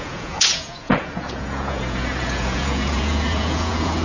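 Two sharp gunshot cracks about half a second apart, the first with a brief falling whizz, followed by a steady low engine drone that slowly grows louder.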